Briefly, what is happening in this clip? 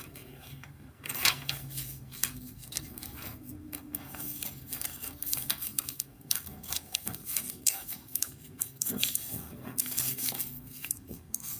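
A 2.5-inch hard drive being handled and fitted into a black drive bracket: scattered small clicks, taps and scraping of the bracket against the drive, over a low steady hum.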